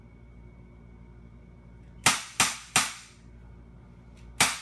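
Walther CO2 blowback BB pistol firing 4.5 mm BBs: sharp pops, three in quick succession a little over two seconds in, then two more near the end.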